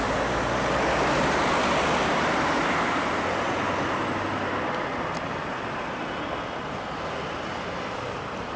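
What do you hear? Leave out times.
A moving car's engine hum and road noise, heard from inside the car.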